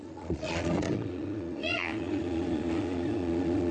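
Ceiling fan running with a steady hum that sets in after a click about half a second in, with a few rustles and knocks from the phone being handled.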